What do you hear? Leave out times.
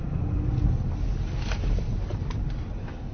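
Low rumble of a Dodge Grand Caravan minivan driving slowly, heard from inside the cabin.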